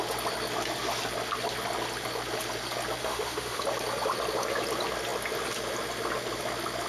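Air bubbling and splashing inside the two compartments of a SURF8 upflow algae scrubber, fed by an air pump, over a steady low hum. The scrubber is new and still empty of algae, which is when its bubbling is loudest.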